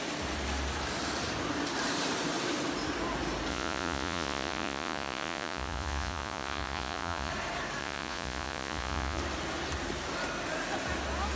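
Indoor ice rink din: a steady wash of noise with indistinct voices of skaters, and a dull low rumble that swells for about a second several times.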